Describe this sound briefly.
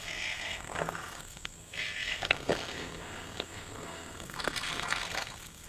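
Water splashing in short spells against a steady rush of wind on the microphone, as a hooked smallmouth bass is reeled to the boat and lifted out.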